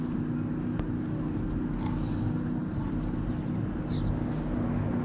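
A motor running steadily, a low drone with a constant hum, with one sharp click about half a second in.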